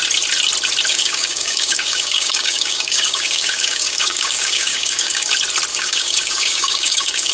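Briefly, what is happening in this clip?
Aquarium water circulating.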